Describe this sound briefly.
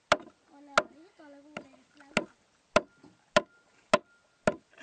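Repeated chopping with a blade on a wooden block.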